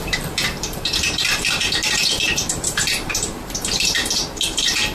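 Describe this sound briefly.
Curry leaves frying in hot oil, crackling with many quick, irregular pops.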